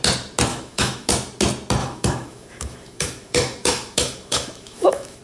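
Big chef's knife chopping into the husk of a young coconut, repeated sharp blows at about three a second, with a brief pause midway and a last, fainter blow near the end.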